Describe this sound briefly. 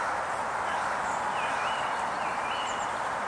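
Steady outdoor background noise with faint, scattered high bird chirps.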